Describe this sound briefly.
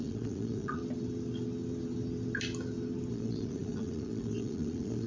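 Mouth sounds of dry cornstarch being chewed: soft squishy noises and a few faint clicks.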